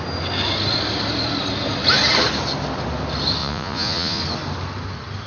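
Electric motor of a WLtoys 10428-A RC truck whining thinly as it drives across a wooden porch. A louder knock about one and a half seconds in as it jumps off and lands, then shorter bursts of motor whine on the throttle.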